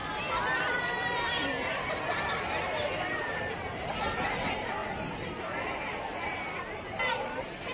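A group of young women chattering and calling out over one another, many voices at once, with a louder shout near the end.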